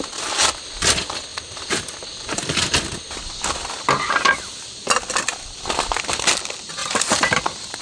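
Camping gear being set out on a low shelf table: a string of sharp knocks and clatters as a wooden plate, a soft pouch and a cup are put down, with rustling of plastic packaging and footsteps on gravel.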